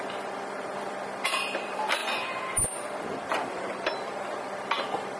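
A steady mechanical hum with about six sharp metallic clanks and knocks spread over a few seconds, one near the middle carrying a low thud.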